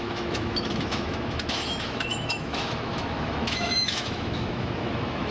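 Scrap metal baler-shear working: a steady heavy mechanical din with scrap metal clinking, grinding and scraping as it is pressed and cut, and brief high metal squeals about two and three and a half seconds in.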